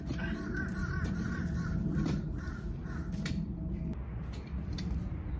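Birds calling outdoors in a run of wavering, harsh calls over the first three seconds, with one sharp knock a little past two seconds in.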